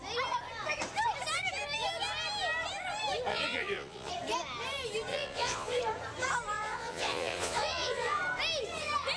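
A group of young children chattering and calling out over one another, many high voices overlapping with no pause.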